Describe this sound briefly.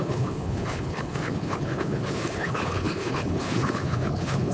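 An American Bully dog panting, at an even level throughout.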